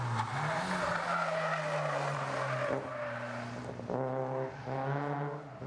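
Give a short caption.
A car's engine revving hard as the car slides through corners, with its tyres squealing and skidding on the asphalt.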